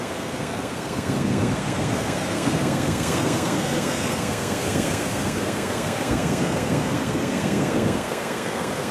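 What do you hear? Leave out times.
Ocean surf washing over and cascading off rocky shoreline shelves.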